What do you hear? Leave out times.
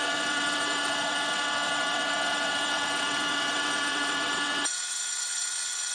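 Parkside PKA 20-Li A1 cordless inflator's blower fan motor spinning up and running steadily, inflating a large air mattress.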